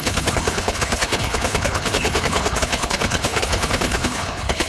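9mm Sten submachine guns firing on full automatic: a long run of rapid shots, about nine or ten a second, that stops after about four seconds, then a short burst of a few more shots near the end.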